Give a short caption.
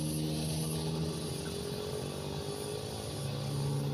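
Motorcycle engines running on a road close by.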